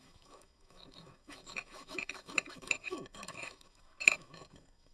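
A utensil scraping against a dish in a run of short, irregular strokes, with one sharper, louder scrape about four seconds in.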